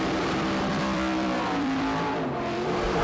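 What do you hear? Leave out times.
Race car engine heard from inside the stripped cabin, loud, repeatedly revving up as the car accelerates and dropping back as the driver shifts or lifts off.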